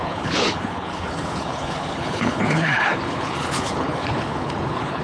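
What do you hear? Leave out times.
Scattered metal knocks and clanks while a cargo net and steel cable are handled over a loaded trailer.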